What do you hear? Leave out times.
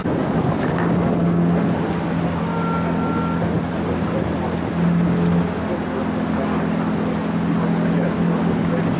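Boat engine noise with wind and choppy water.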